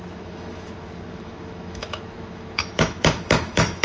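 Hammer tapping a small flathead screwdriver that is wedged under the old rubber slide-pin grommet in a brake caliper bracket, prying the grommet out. After a quiet start, a quick run of about six sharp taps comes near the end, roughly four a second.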